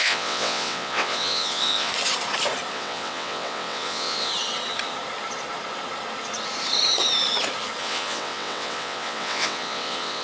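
Album packaging and cards being handled: a few sharp clicks and taps, with four short high chirps in the background.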